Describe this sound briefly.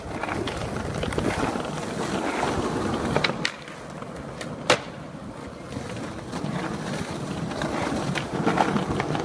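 Skateboard wheels rolling over pavement, with sharp clacks of the board's pops and landings.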